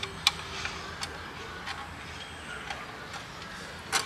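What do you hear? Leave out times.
Light, irregular clicks and ticks of a screwdriver working the small screws of a car stereo head unit's mounting bracket.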